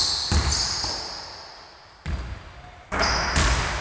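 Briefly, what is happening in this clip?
A basketball bouncing on a wooden gym floor and striking the rim and backboard during three-point shooting, each impact echoing in the large hall. There are several bounces and shots.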